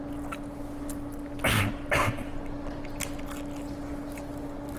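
A man coughing hard twice, about half a second apart, because a swallow went down the wrong way.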